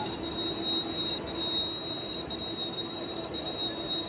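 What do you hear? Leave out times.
Golden heavy engine lathe running with its large chuck spinning freely, not cutting: a steady high-pitched whine from the headstock over a mechanical hum.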